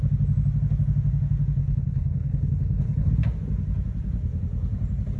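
Polaris RZR side-by-side engine running steadily at low speed, its note dropping slightly about three and a half seconds in. Two short sharp knocks come through, one just before the drop and one near the end.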